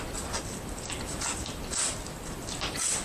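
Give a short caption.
Close-miked eating: biting kernels off a cob of boiled corn and chewing them, heard as irregular short crunching clicks.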